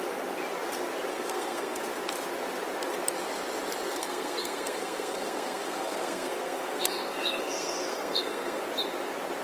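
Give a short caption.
Small songbirds chirping.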